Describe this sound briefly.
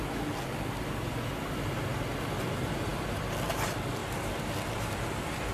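Steady road traffic noise from passing cars and buses, with a few short clicks and rustles as a bicycle saddle bag is handled.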